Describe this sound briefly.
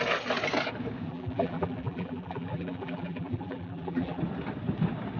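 Heavy earthmoving machinery's diesel engines running and working steadily.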